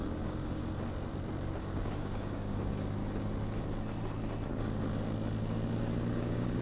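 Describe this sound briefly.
Motorcycle engine running at highway cruising speed, with a steady hum of wind and road noise.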